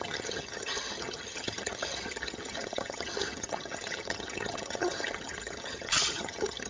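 Water trickling and running in a bathtub. Two sharp knocks near the end, the first the louder, about a second and a half apart.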